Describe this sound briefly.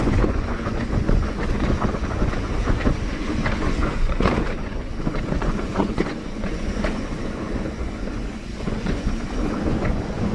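Mountain bike riding downhill at speed, with wind buffeting the microphone and tyres running over dirt. The bike rattles and clatters over bumps.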